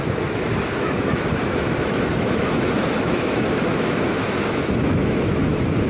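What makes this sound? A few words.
waves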